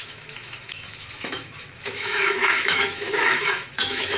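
Sugar poured into melted ghee in a metal pot with a soft hiss, then a slotted steel spoon scraping and stirring the sugar around the pot from about two seconds in, with sharp clinks of spoon on pot near the end.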